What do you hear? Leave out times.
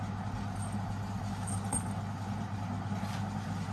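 A steady low mechanical hum that does not change.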